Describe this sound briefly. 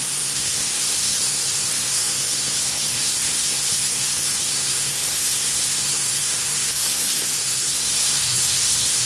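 Raw ground-beef hamburger steak patties sizzling steadily on a hot griddle, a continuous even hiss, with a faint steady low hum underneath.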